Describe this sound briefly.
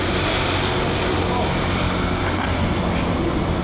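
City street ambience: steady traffic noise under a low engine hum.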